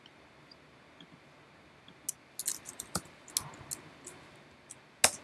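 Computer keyboard keys tapped in a quick run of about a dozen light clicks, followed about a second later by a single louder click.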